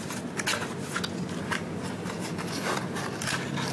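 Hands handling a cardboard box and its paper contents: scattered light rustles and clicks, a few a little louder than the rest.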